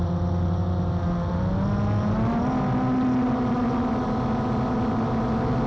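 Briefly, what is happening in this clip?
Blade 350 QX quadcopter's four brushless motors and propellers heard from the camera on board: they start at a low idle.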